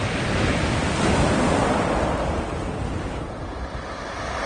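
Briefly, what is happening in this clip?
Black Sea surf breaking and washing up a pebble beach.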